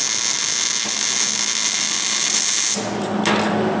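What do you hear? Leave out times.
Electric welder arc sizzling and buzzing as a nut is welded onto a broken exhaust manifold bolt stub to extract it.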